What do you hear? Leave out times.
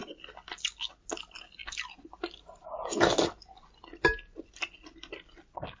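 Close-miked chewing and wet mouth sounds of eating spicy meat rice soup with kimchi, with many small clicks and smacks.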